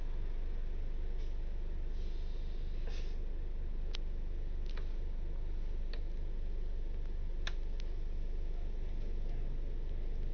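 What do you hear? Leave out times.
A bus engine idles with a steady low rumble, heard from inside the bus, with a few light clicks and rattles.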